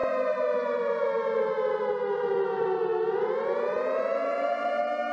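Outdoor tornado warning siren wailing: its steady high tone slides slowly down for about three seconds, then climbs back up to the high pitch and holds there.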